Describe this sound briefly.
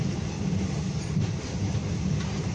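Steady low rumble of a moving passenger train heard from inside the carriage.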